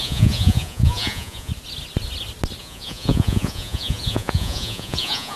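Many small birds chirping in a busy chorus of short, high calls, over irregular low rumbling noise. A single sharp click cuts through about two and a half seconds in.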